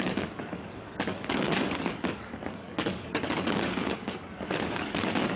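Aerial fireworks bursting in quick succession: a dense, unbroken run of overlapping bangs and crackle.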